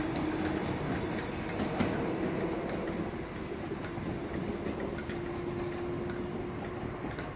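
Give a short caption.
Merseyrail third-rail electric train pulling away.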